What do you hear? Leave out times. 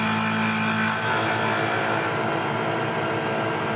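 Tormach PCNC 1100 CNC mill's spindle driving a face mill through 6061 aluminum plate on a roughing pass: a steady machining whine with several held tones.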